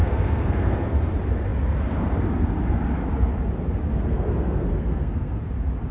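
Jet roar from a Boeing 717's two rear-mounted Rolls-Royce BR715 turbofans at takeoff power as the airliner climbs away: a steady deep rumble whose higher hiss slowly fades.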